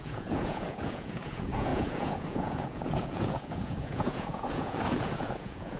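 A snowboard slides and scrapes over snow on a downhill run, under loud gusting wind noise on the rider's camera microphone.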